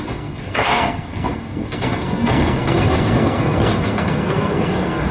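Athens Metro train car running and slowing, with a steady low rumble inside the car, a short loud hiss of air about a second in, then more rattling and a sharp knock near the end as the train comes to a stop.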